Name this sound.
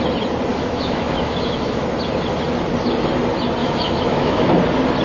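vehicle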